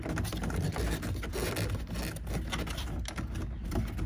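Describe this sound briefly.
Plastic steering-column trim around the turn-signal stalk being worked loose by hand: scattered small clicks, knocks and scrapes of plastic.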